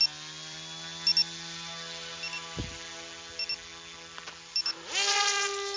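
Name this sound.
electric motor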